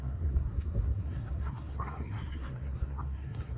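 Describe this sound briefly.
Outdoor ambience.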